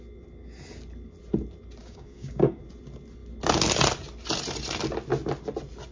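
A deck of tarot cards being handled and shuffled: two short taps in the first half, then a dense rustle of cards riffling for just under a second past the midpoint, followed by softer rustling with light clicks as the deck is squared.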